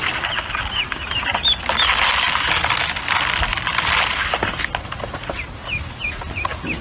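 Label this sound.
duckling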